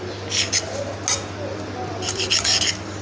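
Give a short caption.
Kitchen knife sawing through the crust of a sandwich to trim off its edges, in short bursts of back-and-forth strokes with pauses between.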